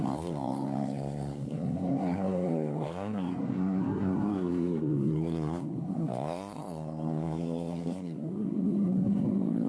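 Engines of several underbone (bebek) racing motorcycles revving hard, the pitch climbing and dropping again and again as they accelerate through the gears and back off. One bike grows louder near the end as it passes close.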